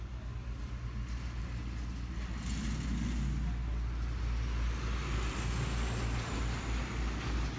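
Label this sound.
vehicle engine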